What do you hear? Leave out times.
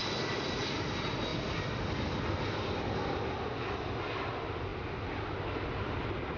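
Boeing C-32's two Pratt & Whitney PW2040 turbofans at takeoff power as the jet lifts off and climbs out past the listener.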